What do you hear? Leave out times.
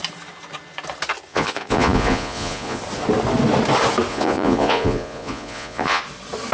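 Handling sounds at a front-loading washing machine.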